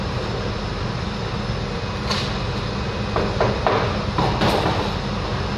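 Boxing gloves striking an Everlast heavy punching bag, a string of short thuds that starts about halfway through, over a steady low machinery hum.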